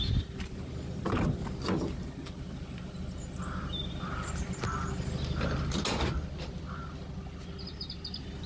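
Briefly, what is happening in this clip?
Citroën Dispatch van's doors being handled.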